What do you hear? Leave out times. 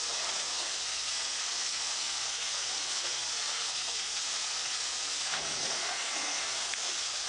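Steady hiss of rushing water, with three faint thumps spread through it.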